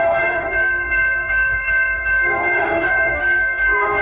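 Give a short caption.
Freight locomotive air horn sounding the level-crossing signal.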